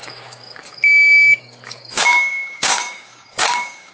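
Shot timer's start beep, a steady half-second tone about a second in, then a rimfire pistol firing about every two-thirds of a second: three shots, with a fourth at the very end. Each shot is followed by the ring of a hit steel target plate.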